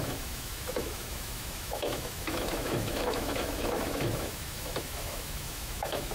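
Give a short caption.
Domestic sewing machine sewing a blanket stitch very slowly, in short runs of a stitch or two with pauses between, each stitch marked by a light click. Faint, with a low motor hum in some stretches.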